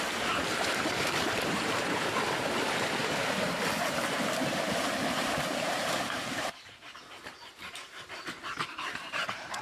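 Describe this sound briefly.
Continental Bulldogs splashing and wading through a shallow creek over the sound of the moving water.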